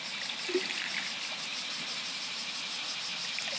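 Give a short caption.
Shallow water lapping and trickling over a wet rock at the edge of a tidal mudflat, a steady wash with a few small drips and ticks.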